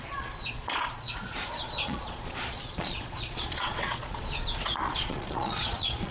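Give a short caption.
Chickens clucking, with many short high calls falling in pitch throughout.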